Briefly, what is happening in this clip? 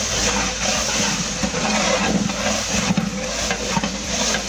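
A long-handled metal spatula stirring rice and meat in cooking liquid in a large metal pot, with steady sloshing and sizzling and the scrape of metal against the pot.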